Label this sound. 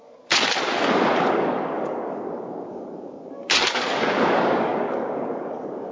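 shotgun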